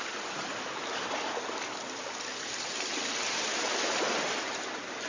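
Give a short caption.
Small waves of a choppy sea lapping and washing at the shore.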